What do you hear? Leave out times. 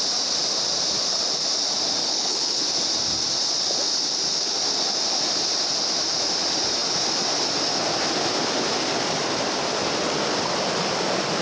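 River rapids rushing over rocks.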